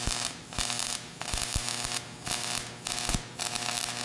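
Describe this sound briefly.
Metal restoration work.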